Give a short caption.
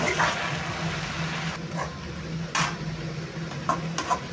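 Metal spatula stirring chopped spring onions and potatoes in an aluminium kadhai over a steady sizzle of frying.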